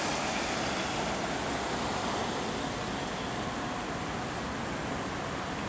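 Steady city street traffic noise from cars driving along a busy road.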